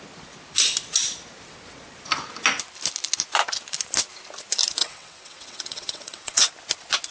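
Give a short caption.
Steel parts of a Rogers & Spencer percussion revolver being handled and fitted back together during reassembly: irregular sharp metallic clicks and light knocks, in short clusters with brief pauses between.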